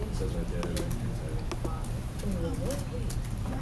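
Muffled background voices in a room over a steady low hum, with a few sharp clicks about one and two seconds in.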